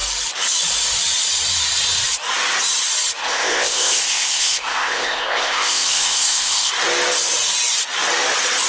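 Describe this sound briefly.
Large angle grinder with an abrasive cut-off wheel cutting through a steel frame rail.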